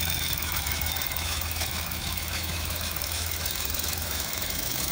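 Playcraft 0-4-0 model locomotive running steadily around the track with goods wagons in tow: a quiet, even motor hum with its wheels running on the rails.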